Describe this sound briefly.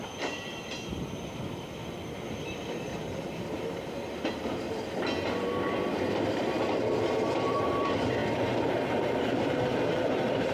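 Tobu Railway boxcab electric locomotive and brake van rolling past: wheels clicking over rail joints, with a motor whine that rises slowly in pitch as it gathers speed.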